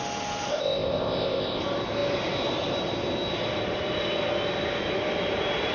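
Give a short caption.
C-5 Galaxy's turbofan engines running on the ground: a steady jet roar with high whines that climb slowly in pitch.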